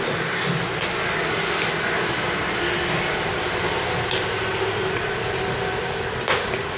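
Scissors snipping through packing tape on a cardboard box: a few scattered sharp clicks over a steady hiss, with one louder click near the end.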